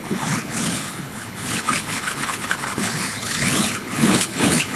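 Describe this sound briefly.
Sticky lint roller rubbed back and forth across a quilted cotton bedspread in quick, uneven rasping strokes, teasing a cat.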